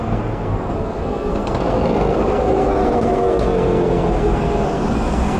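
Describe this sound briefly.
Motor traffic passing on a city street.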